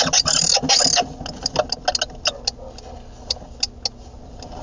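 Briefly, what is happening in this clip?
Lesser kestrels moving about in a gravel-floored wooden nest box: scraping and shuffling of the grit, wing flutters and clicks of talons on the stones, in several bursts.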